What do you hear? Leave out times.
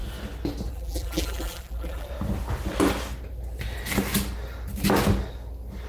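Chef's knife cutting green bell pepper on a plastic cutting board.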